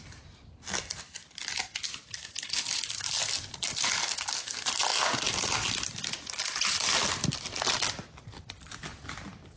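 Wrapper of a 2020 Topps Series 1 baseball card pack being torn open and crinkled: a dense crackle starting about half a second in, loudest in the middle, and dying away near the end.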